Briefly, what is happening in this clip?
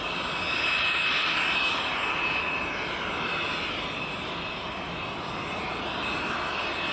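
Jet engine whine of a taxiing aircraft.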